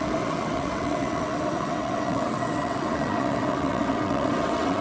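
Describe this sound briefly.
Blower-fed gas burner running: a steady rush of air and flame under the blower motor's whine.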